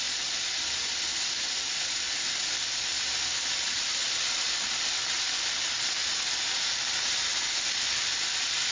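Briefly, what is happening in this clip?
Cocktail sausages sizzling in a frying pan in oil and seasoning sauces as lime juice is squeezed over them.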